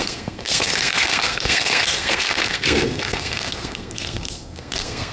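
Canadian polymer banknotes being handled and counted out by hand, crinkling in short bursts about once a second.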